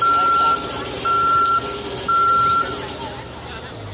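Boom lift's motion alarm beeping: a steady single-pitched beep about half a second long, repeating once a second three times and then stopping, with the machine's engine running underneath.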